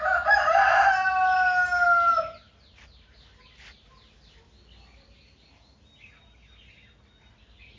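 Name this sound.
rooster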